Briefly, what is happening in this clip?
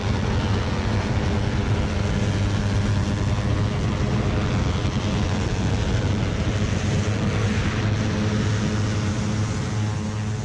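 Small-displacement motorcycle engines running hard at high, steady revs, heard from a bike riding at speed in a group.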